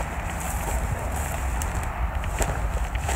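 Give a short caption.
Footsteps through dry, matted grass: a few scattered irregular crunches and rustles over a low steady rumble of wind on the microphone.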